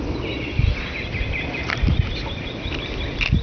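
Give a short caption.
Birds chirping and calling over a steady outdoor background hiss, with a few scattered clicks and low thumps.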